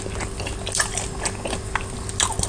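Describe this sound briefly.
Someone biting and chewing fried pempek dos dipped in cuko sauce: scattered small chewing clicks.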